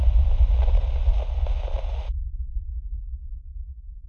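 Deep rumbling tail of an explosion fading away. The higher hiss cuts off suddenly a little over two seconds in, leaving a low rumble that dies down.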